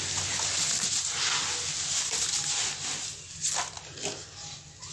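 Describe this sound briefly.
Dry sand and cement mix crunching and crumbling as hands squeeze and rub it in a bowl, with the gritty hiss of loose powder being poured and sifted, full of small irregular crackles.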